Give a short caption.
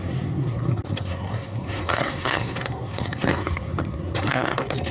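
Dry sand-cement lumps crushed and crumbled by hand, giving irregular crunching and crackling as the chunks break and the crumbs fall into loose powder.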